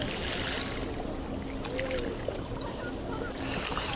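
Shallow seawater moving around a wading angler's legs, with a low steady rumble on the microphone and a faint steady hum underneath.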